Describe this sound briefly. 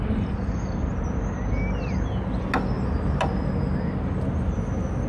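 Outdoor city ambience: a steady low rumble of distant road traffic.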